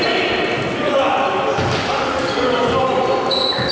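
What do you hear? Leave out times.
Basketball game sounds in a large, echoing gym hall: the ball bouncing on the wooden court amid players' and spectators' indistinct voices.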